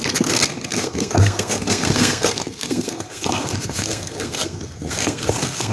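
A cardboard parcel being opened by hand: irregular crinkling and tearing of its paper and packing wrap, with a couple of dull knocks from handling the box.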